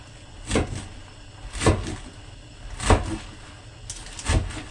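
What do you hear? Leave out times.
Knife chopping through collard green leaves onto a wooden cutting board.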